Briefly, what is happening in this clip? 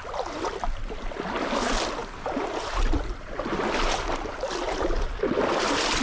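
Trout stream water rushing and splashing, with strong wind rumbling on the microphone.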